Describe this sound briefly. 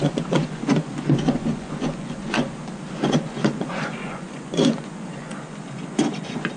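Irregular metallic clicks, taps and knocks of hand tools and loose parts being handled on a motorcycle engine during disassembly.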